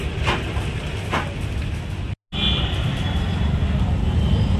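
Busy street noise: a steady traffic rumble with voices in the background. Two short knocks come in the first second and a half, and the sound drops out briefly a little under halfway through.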